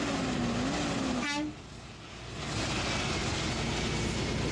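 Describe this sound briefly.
Semi-truck diesel engines running as tractor-trailers pull out past at close range.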